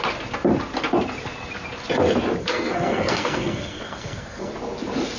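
Small children playing with toys: a string of light knocks and clatter from small wooden furniture and toy dishes being moved about in the first half, with faint child voices.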